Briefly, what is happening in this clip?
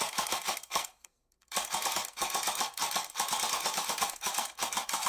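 Matrix Tactical Special Edition AK electric airsoft gun firing on an 11.1 V LiPo.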